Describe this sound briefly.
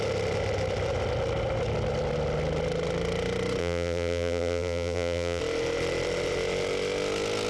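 Motorcycle engine running steadily.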